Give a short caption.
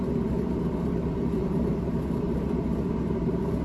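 Evaporator fan of a GE GTH18XCTZRBB refrigerator running in the freezer behind its grille, a steady hum with a low rumble from a fan motor that is going bad.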